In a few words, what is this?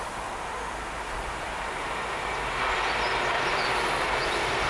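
freight train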